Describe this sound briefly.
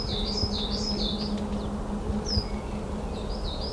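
A small songbird singing faintly: a quick run of high notes that rise and fall, a single note.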